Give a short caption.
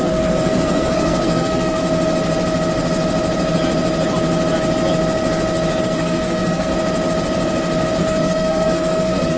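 Bell 206B-3 JetRanger helicopter in steady cruise, heard from inside the cabin: a constant turbine and rotor din with a steady high whine running through it.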